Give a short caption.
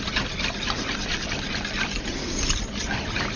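A whisk stirring sour cream and sugar syrup in a stainless steel bowl: quiet, wet swishing as the mixture is beaten smooth of lumps.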